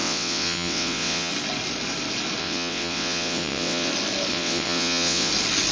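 Steady hiss-like factory floor background noise with no distinct knocks or clanks.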